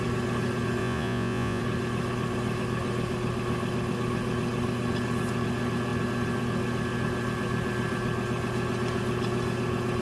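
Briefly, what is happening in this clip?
Electric potter's wheel motor running with a steady hum while a porcelain pot is trimmed on it.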